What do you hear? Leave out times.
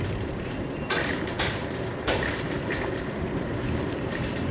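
Riding noise of a bicycle on a paved street: a steady rumble broken by several sharp rattles and clicks.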